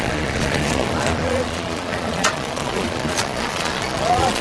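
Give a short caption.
A jeep or pickup grinding slowly along a rough gravel road, its engine running low with scattered knocks and rattles from the body. Passengers chatter and call out over it.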